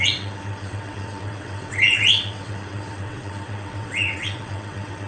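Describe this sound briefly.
African grey parrot giving short chirps, about seven spread through.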